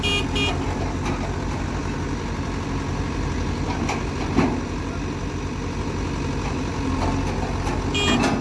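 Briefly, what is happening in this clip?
The four-cylinder diesel engine of a JCB 3DX backhoe loader running steadily under load as the backhoe digs soil and swings to dump it, with scattered knocks and clatter from the bucket and falling earth.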